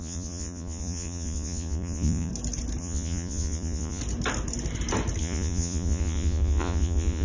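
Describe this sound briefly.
Harbor Breeze Builder's Best ceiling fan running at speed: a steady low rumble of motor and air moving from the spinning blades, with a few light ticks.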